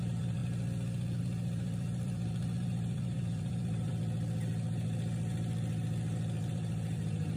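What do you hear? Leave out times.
International Harvester 544 tractor's engine running steadily while tilling, its pitch sagging briefly a few times as it takes load.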